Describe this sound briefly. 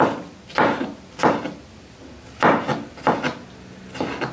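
Kitchen knife chopping a tomato on a cutting board.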